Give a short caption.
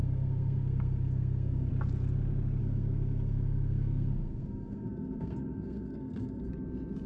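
A John Deere mini excavator's diesel engine running with a steady deep drone, with a few clicks and clanks from the moving arm and bucket.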